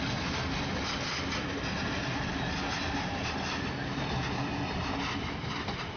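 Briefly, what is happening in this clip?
Electric-locomotive-hauled passenger train arriving and passing close by. Its rumble builds.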